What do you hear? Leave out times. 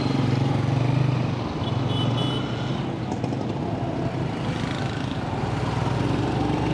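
Motorcycle engine running on the move, heard from the rider's seat, amid city traffic noise.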